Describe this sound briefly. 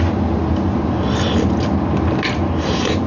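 Chopsticks stirring and lifting noodles in a bowl of broth: wet dripping and splashing with a few light clicks, over a steady low hum.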